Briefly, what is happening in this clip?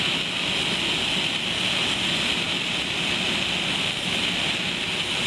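Steady jet-engine rush and whine of airliners on the apron, mixed with a constant hiss of rain.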